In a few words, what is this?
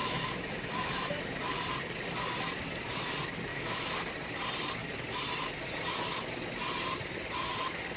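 reversing alarm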